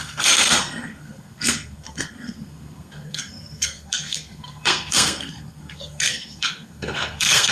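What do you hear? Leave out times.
Round discs being set down and slid into place one by one on a wooden tabletop: irregular clicks and taps, some in quick clusters, with short scraping slides.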